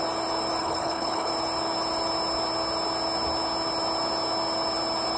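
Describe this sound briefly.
The built-in electric pump of an air mattress running steadily, inflating the mattress: an even rush of air over a constant motor hum.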